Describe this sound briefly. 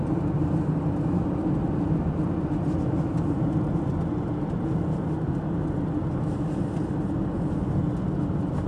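Steady engine and road noise of a car driving, heard from inside the cabin.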